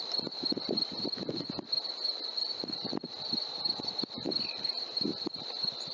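Crickets chirring in a steady high-pitched band, with irregular soft low knocks underneath.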